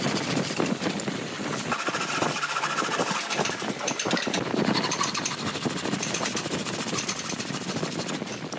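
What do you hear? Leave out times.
Hand saw cutting through stacked softwood boards: a steady run of quick rasping back-and-forth strokes.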